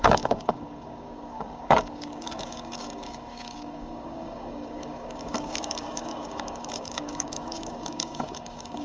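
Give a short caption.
Garlic being peeled by hand on a wooden cutting board.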